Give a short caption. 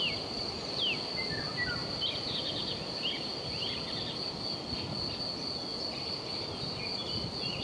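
Crickets trilling in a steady, finely pulsing high tone.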